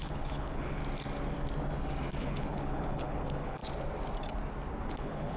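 Scattered small clicks and scrapes of hand tools and metal engine parts being handled, at irregular spacing, over a steady low hum.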